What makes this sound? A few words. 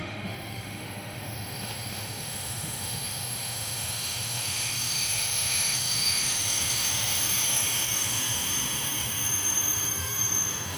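freight train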